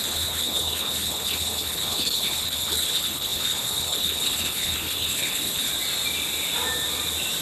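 A faint, steady insect chorus: a continuous high-pitched shrilling, with scattered faint chirps over it.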